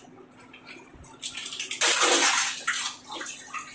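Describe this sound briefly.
Grated cheese being put onto an uncooked pizza on a glass plate: a string of short scratchy taps and scrapes.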